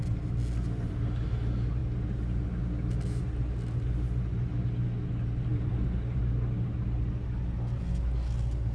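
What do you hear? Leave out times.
Motorboat engine running steadily under way, a continuous low drone.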